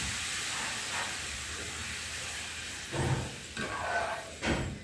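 Small pieces of pappadam sizzling in hot oil in a frying pan, a steady hiss that fades over the first three seconds. From about three seconds in come several short knocks and scrapes as they are stirred in the pan.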